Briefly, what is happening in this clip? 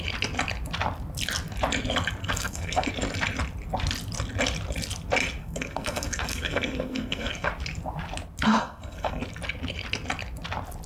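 Close-miked slurping and chewing of saucy spicy cheese stir-fried ramyeon noodles: a dense run of wet, sticky mouth clicks and smacks.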